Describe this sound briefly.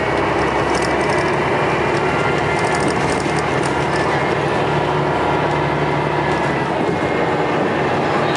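Scania L94UB single-deck bus heard from inside while driving: its engine running with a steady low note, with the interior panels and fittings rattling and clicking.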